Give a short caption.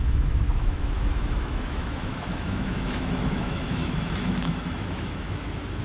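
A double-deck regional push-pull train, cab car leading, rolling past along the platform with a low, steady rumble and wind buffeting on the microphone.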